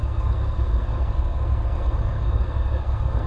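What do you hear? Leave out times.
Cessna 172's piston engine and propeller running steadily at low power while the plane taxis, heard from inside the cabin as a constant low drone.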